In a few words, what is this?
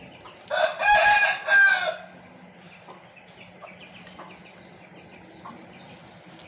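rooster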